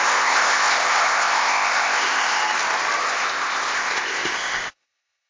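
Audience applause, fading slightly and then cut off suddenly about four and a half seconds in.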